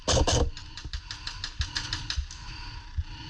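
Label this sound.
airsoft gun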